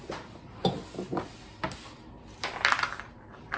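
A plastic cutting board being handled and set down on a kitchen counter: a string of short knocks and scrapes, with a louder clatter and scrape about two and a half seconds in.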